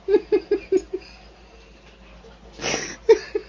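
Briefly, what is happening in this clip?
A person laughing in quick, rhythmic bursts of 'ha-ha-ha'.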